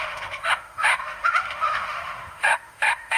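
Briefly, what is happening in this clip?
Several young wild turkey gobblers (jakes) gobbling close by, again and again, in three rounds. Each round opens with a quick run of short, sharp calls that the gobbles follow.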